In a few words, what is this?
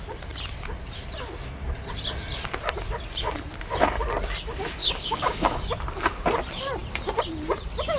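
partridge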